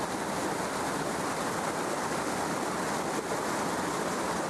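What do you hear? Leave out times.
Fast, shallow stream rushing over rocks in whitewater rapids: a loud, steady rush of water, close to the microphone.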